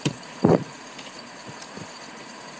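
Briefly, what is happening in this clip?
Steady electrical hum with a high whine, under scattered knocks and clicks of a TV mainboard and tools being handled on a wooden workbench.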